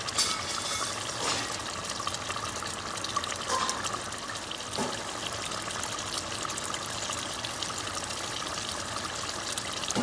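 Chicken curry boiling hard in a steel pot: a steady bubbling with a few brief louder pops.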